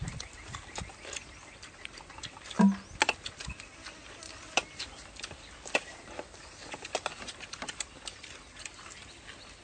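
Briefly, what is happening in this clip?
People eating at a table: scattered chewing and lip-smacking clicks, with spoons tapping on china plates.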